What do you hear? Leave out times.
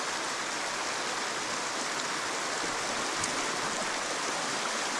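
A creek flowing: a steady, even rush of water.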